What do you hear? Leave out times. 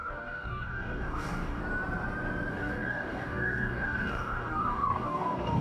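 Emergency vehicle siren in a slow wail.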